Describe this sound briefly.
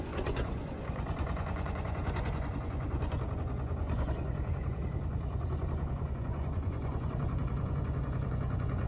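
Sonalika tractor's diesel engine running as the tractor drives across a dirt field.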